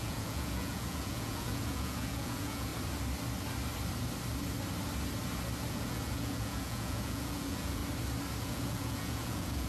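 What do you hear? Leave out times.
Commercial hood-type dishwasher running a wash cycle: a steady low rumble with an even hiss above it.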